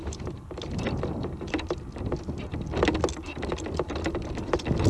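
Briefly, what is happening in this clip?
Off-road mobility scooter driving over rough ground: a steady electric motor whine under a low rumble, with many short knocks and rattles from the bumps.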